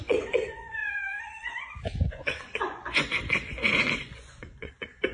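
Chihuahua vocalizing: a high, wavering cry of about a second, then a run of rougher, noisy vocal sounds with a few short clicks.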